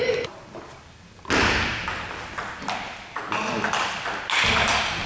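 Table tennis ball being struck by the bats and bouncing on the table in play: a run of sharp clicks roughly every third to half second, starting after a short lull about a second in.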